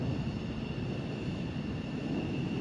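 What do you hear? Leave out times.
Saab JAS 39 Gripen fighter jet idling on the ground: a steady high-pitched turbine whine over a low rumble.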